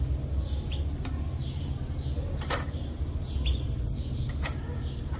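Java sparrows chirping softly in a cage, short calls repeating about twice a second, with a few sharp clicks scattered through, over a low steady hum.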